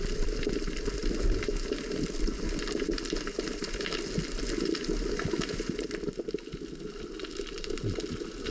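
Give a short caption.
Muffled underwater sound heard through a submerged camera: a steady low churning of water.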